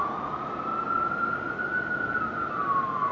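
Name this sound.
siren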